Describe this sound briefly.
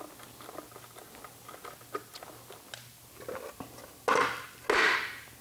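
Metal parts of a nut-sheller stool being handled and fitted on a plywood disc: small clicks and scrapes.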